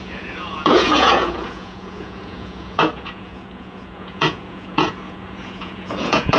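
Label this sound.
cooking pot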